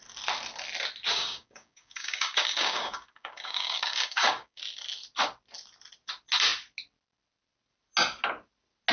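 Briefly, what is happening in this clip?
Paper coffee-bean bag crinkling and rustling in short, irregular bursts as it is handled.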